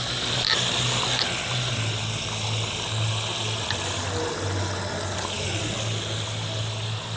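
Tap water running steadily from a washbasin faucet as someone drinks straight from the stream, with three short clicks in the first half.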